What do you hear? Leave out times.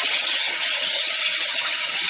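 Cylindrical grinding machine grinding a repaired hydraulic screw shaft under flood coolant: a steady hiss of coolant pouring and splashing over the work, with the machine running underneath.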